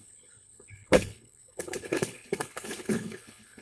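A long pole-mounted harvesting sickle cutting into the crown of an oil palm: one sharp crack about a second in, then an irregular run of clicks and rustling of the palm fronds.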